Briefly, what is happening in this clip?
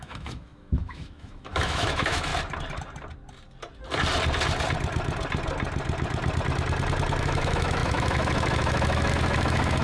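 Old Briggs & Stratton lawnmower engine on a Hayter Harrier 41, running on a swapped-in spare carburettor.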